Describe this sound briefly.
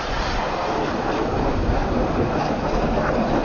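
Self-serve car wash pressure wand spraying rinse water onto a motorcycle: a loud, steady hiss of the water jet.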